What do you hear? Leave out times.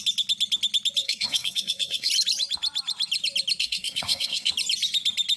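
Lovebird giving a long, unbroken ngekek: a very rapid, high chattering trill that runs on without a pause.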